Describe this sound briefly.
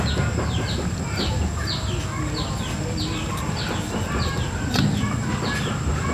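Large knife scraping and cutting a whole catfish on a wooden chopping block.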